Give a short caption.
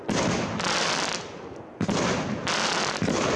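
Fireworks display: a rapid run of sharp bangs from bursting shells.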